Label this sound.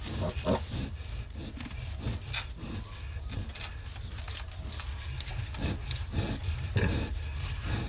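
pig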